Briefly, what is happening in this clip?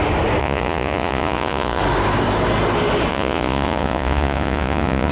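Heavy equipment engines running steadily: a loud, even noise with a strong low hum.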